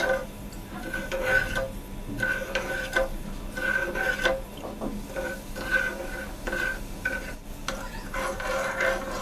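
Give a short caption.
Steel ladle stirring undissolved sugar in water in a nonstick pan, scraping the pan bottom in faint, irregular strokes that squeak slightly, with a few light clicks of metal on the pan.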